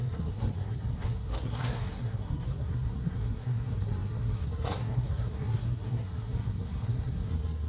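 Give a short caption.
Steady low engine rumble running throughout.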